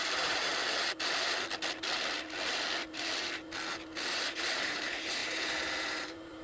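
A turning tool cutting into a walnut-and-epoxy blank spinning on a wood lathe: a steady scraping hiss, broken by several brief gaps as the tool lifts off. The cutting stops about six seconds in, leaving the lathe's steady hum, which fades near the end.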